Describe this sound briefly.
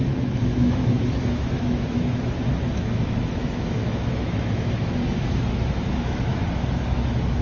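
Irish Rail Class 22000 Intercity Railcar, a diesel multiple unit, moving slowly out along the platform: a steady diesel engine drone with the low rumble of the train.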